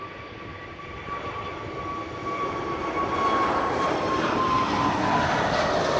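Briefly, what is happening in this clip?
Airbus A320neo's Pratt & Whitney PW1100G geared turbofans at takeoff thrust.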